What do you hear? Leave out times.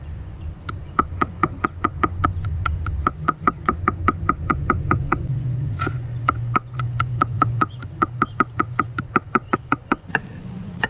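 A large cleaver chopping fresh green herbs on a wooden cutting board.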